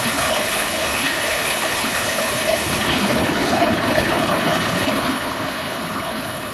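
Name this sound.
train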